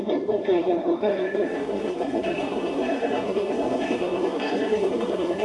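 Sound system of a battery-powered G-scale Bachmann two-truck Shay model locomotive playing steam chuffs, at about three to four a second at first, then settling into a steadier running sound with a short ringing tone repeating about twice a second from about one and a half seconds in.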